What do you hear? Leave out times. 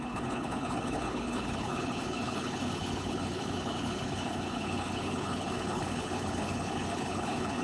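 Clausing Kondia FV-1 vertical knee mill running with the spindle turning, a steady motor hum and whine.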